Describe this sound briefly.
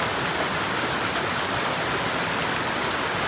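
Waterfall rushing steadily, a dense hiss of falling water.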